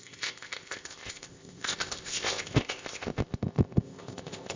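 Foil wrapper of a Pokémon card booster pack crinkling as it is torn open by hand, with a run of sharp crackles in the second half.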